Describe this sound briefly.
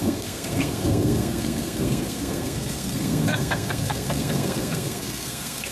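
Thunderstorm.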